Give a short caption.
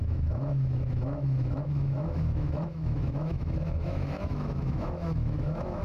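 Lada VFTS rally car's four-cylinder engine, heard from inside the cabin, running with the car standing still and its pitch wavering up and down with light throttle blips.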